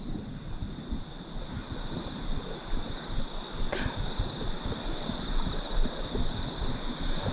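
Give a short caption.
Steady, shrill insect chorus.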